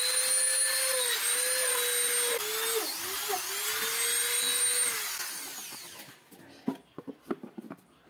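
Handheld rotary tool with a grinding-stone bit running at high speed, its pitch sagging briefly a few times under load as it grinds the PVC plate's centre hole larger. About five seconds in it is switched off and spins down, followed by light handling knocks.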